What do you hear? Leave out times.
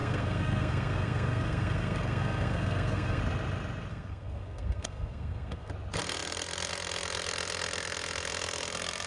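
Compact diesel tractor engine idling steadily.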